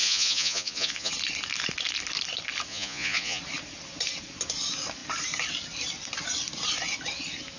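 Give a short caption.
Radhuni (wild celery) seeds and kalonji (nigella) seeds dropped into hot oil in a metal kadai.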